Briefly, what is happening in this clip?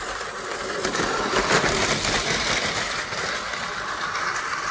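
Tomy Plarail battery-powered toy train running on plastic track: a steady small-motor whir with fine clicking from the wheels.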